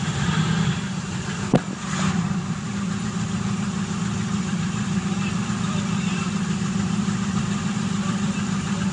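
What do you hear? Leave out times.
Pickup truck engine idling steadily.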